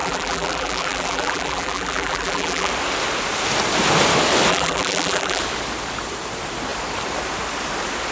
Shimen, New Taipei City - The sound of the waves
25 June, 15:21